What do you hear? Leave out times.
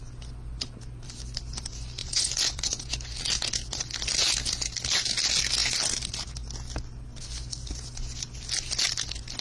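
Baseball card pack wrapper being torn open and crinkled by hand, in three spells of crackly rustling with quieter pauses between.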